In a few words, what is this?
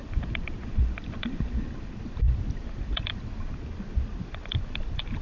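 underwater camera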